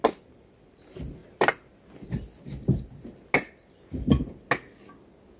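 Pieces of split firewood knocking together as they are picked out of a woodpile: a series of sharp wooden clacks, roughly one every half second to second.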